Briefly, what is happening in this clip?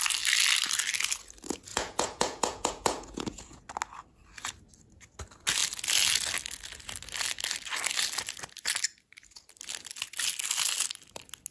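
Crinkly plastic wrapper of a toy-capsule lollipop being torn and peeled off by hand, in bursts of crinkling mixed with clicks from the hard plastic capsule.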